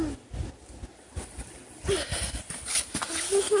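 A small child's short, soft whimpering sounds: one falling whimper at the start, another about two seconds in, and a few brief ones near the end, with quiet in between.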